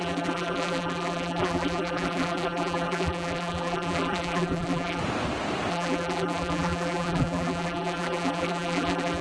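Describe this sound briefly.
Loud, steady rushing of a mountain torrent, unbroken throughout.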